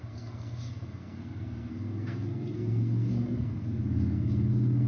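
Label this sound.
engine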